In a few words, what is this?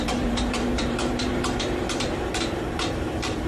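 level-crossing bell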